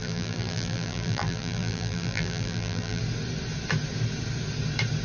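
Boiled orange peels being laid out on a ceramic plate, with five light, irregular clicks against the plate over a steady low hum.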